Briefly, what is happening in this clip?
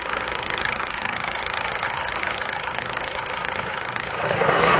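Two-stage snowblower's small engine running steadily under load while its auger churns and throws snow.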